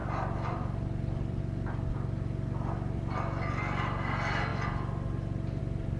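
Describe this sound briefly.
Stick-welding arc crackling on steel pipe.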